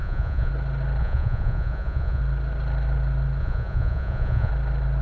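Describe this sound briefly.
The boat's outboard engines idling steadily, a constant low hum.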